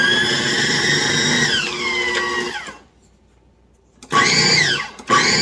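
KitchenAid 13-cup food processor pulsed three times, its blade whirring through dry flour, salt and sugar. The motor whine drops in pitch as it coasts down after each pulse. The first pulse is the longest, and after a short pause two quicker pulses follow.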